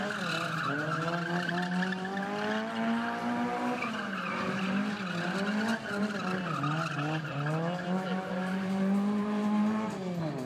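Lada 2107 drift car's engine held high in the revs, its pitch rising and falling again and again as the throttle is worked, with tyres skidding on the tarmac throughout. The revs dip about four seconds in and drop off near the end.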